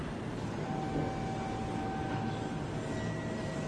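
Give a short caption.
A Kintetsu limited express train pulling into the station: a steady running rumble with electric motor whine. The whine holds steady tones that step down in pitch as the train slows.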